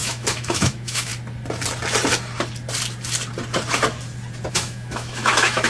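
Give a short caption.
Cardboard trading-card hobby box being opened and its foil card packs pulled out and stacked: scattered crinkles, rustles and light taps over a steady low hum.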